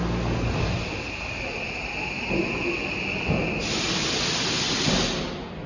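Eidan 9000-series subway train standing at the platform. A low hum dies away about a second in, then a loud burst of air hiss about four seconds in lasts about a second and a half, typical of the train's brakes venting compressed air.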